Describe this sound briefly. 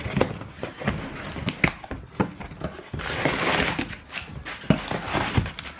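Cardboard shipping box being handled and opened by hand: flaps and sides scraping and rustling.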